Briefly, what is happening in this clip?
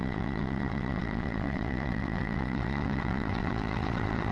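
Scania 164 G tipper truck's V8 diesel engine running steadily while the dump body is raised hydraulically.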